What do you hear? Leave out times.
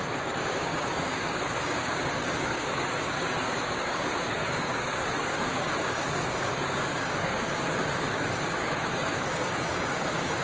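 Muddy rain floodwater rushing down a small rocky cascade into a pool: a steady, even rush of water.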